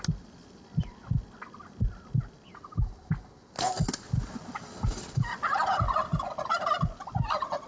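Wild turkey gobblers fighting and calling, with a loud gobble in the second half. Under them runs a heartbeat-like double thump about once a second.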